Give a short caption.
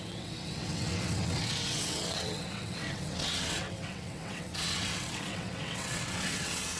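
Metal-spinning lathe running with a steady hum while a hand-held steel tool scrapes and presses against a copper goblet blank turning on the mandrel.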